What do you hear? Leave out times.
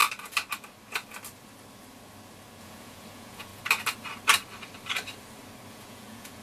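Small sharp clicks and clatters in three short bursts as the stuck plastic volume knob on a Hacker Super Sovereign transistor radio is pushed and worked loose from its metal faceplate.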